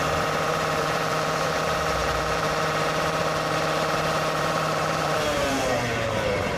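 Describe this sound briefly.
Diesel engine of a new Seagrave FDNY fire engine running steadily at raised revs.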